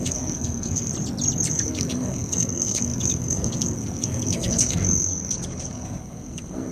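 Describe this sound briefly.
Hummingbirds at a feeder: a high, steady metallic trill from the wings of male broad-tailed hummingbirds that swells and fades as birds come and go, with short chip calls and a low wing hum.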